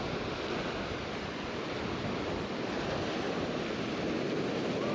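Ocean surf washing up onto a sand beach in a steady rush, with wind buffeting the microphone.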